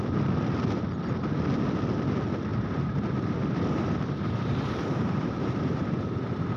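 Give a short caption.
Wind buffeting the microphone on a moving motorcycle, over the steady run of its engine and tyres on the road, with a thin steady whine throughout.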